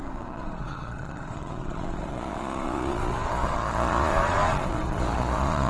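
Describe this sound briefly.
1991 Suzuki RGV250 VJ22's two-stroke V-twin engine, breathing through Arrow exhausts, pulling away and accelerating.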